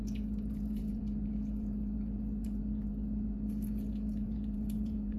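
A cut lime half squeezed by hand over chicken pieces in a steel bowl: faint wet squishes and small clicks, over a steady hum.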